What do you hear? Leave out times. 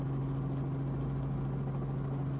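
Light helicopter in flight heard from inside the cabin: a steady engine and rotor drone with a constant low hum, unchanging throughout.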